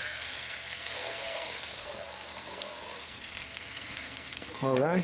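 Barberries sizzling in melted butter in a frying pan over low heat, a steady hiss, stirred with a wooden spoon. A click right at the start, and a short pitched sound near the end.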